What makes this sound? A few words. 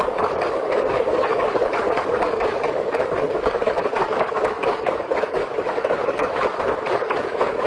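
train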